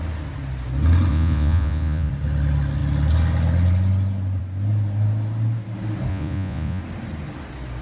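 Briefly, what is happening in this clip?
Audi R8 with an Akrapovič exhaust revved at standstill in a series of quick blips, the engine note rising and falling.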